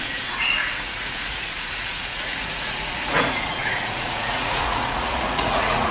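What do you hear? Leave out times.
Snails in their shells and shredded banana flower sizzling in a Sunhouse frying pan on a gas burner while being stir-fried with chopsticks and a spoon, with frequent irregular clicks and clacks of the utensils and shells against the pan.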